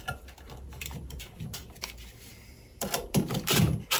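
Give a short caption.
Cordless drill driving a cable-clamp screw into a metal junction box: faint clicks of hands on the box.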